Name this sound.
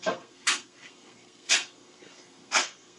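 clothes dryer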